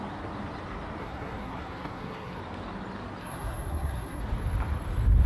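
Outdoor street ambience: a steady low background noise, with an irregular low rumble building in gusts over the last two seconds.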